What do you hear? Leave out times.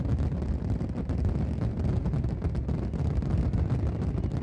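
Fireworks display going off without a break: a dense run of rapid bangs and crackles over a low rumble.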